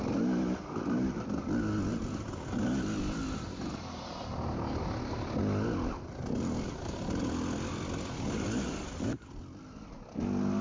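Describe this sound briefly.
Dirt bike engine revving up and down as it is ridden through an off-road race course.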